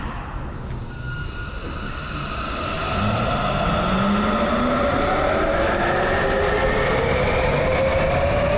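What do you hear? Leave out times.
Sapporo Municipal Subway Namboku Line train accelerating out of the station.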